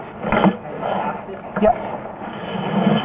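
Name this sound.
camera cable reel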